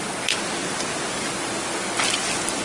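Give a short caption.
A serving utensil clicking and scraping on a ceramic plate as spaghetti is set down. There are light ticks and rustles.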